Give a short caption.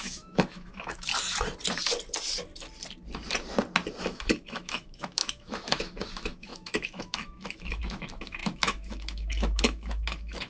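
A person chewing a mouthful of chewy squid close to the microphones: a steady run of wet smacking and clicking mouth sounds.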